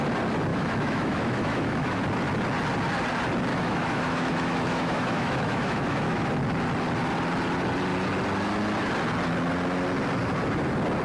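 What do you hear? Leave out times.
Motorcycle engines running as a group of bikes rides along, heard from one of the moving bikes, with the engine note rising and falling several times as the riders accelerate and change speed. Wind rushes over the microphone throughout.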